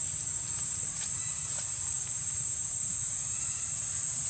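Steady outdoor background: a constant low rumble with a continuous high-pitched insect drone above it and a few faint clicks.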